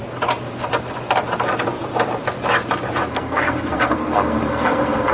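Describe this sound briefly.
Irregular small clicks, taps and rubbing of metal hardware against wood as nuts are turned by hand onto bolts under a wooden loom frame.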